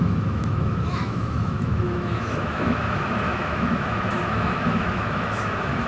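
Interior of a moving tram: the steady rumble of wheels on rails and running gear, with a steady high hum from the drive that strengthens a little about halfway through.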